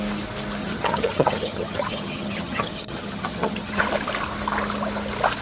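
Long wooden paddle dipping and pulling through still water from a small wooden canoe, with light splashes and water trickling off the blade, heaviest near the start and again just past the middle.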